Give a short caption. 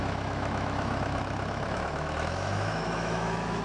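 John Deere cab tractor's diesel engine running at idle.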